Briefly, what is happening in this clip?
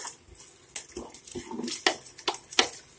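A wooden spatula stirring thick, wet tomato-onion masala in an aluminium pot, with irregular scrapes and knocks against the pot, as spice powder is mixed in.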